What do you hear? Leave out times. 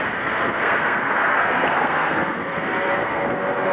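Steady rush of wind and breaking surf.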